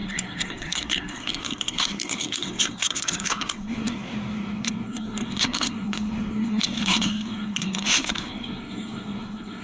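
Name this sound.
oyster shucking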